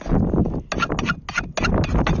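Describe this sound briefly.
Metal spatula scraping and knocking against a steel frying pan while stirring food, a rapid, irregular run of clicks and scrapes.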